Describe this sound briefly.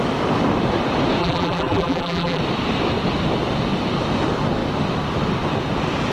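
Ocean surf breaking on a sandy beach: a continuous rushing of waves at a nearly even level, with wind noise on the microphone.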